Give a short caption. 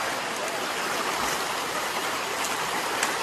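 Steady rush of a flowing river, an even wash of water noise that holds at the same level throughout.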